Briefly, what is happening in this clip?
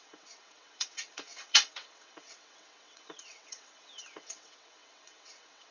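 Steel lock pick scraping and clicking against the pins in the 6-pin core of a Master Lock Pro Series padlock held under tension: faint, irregular ticks and scratches.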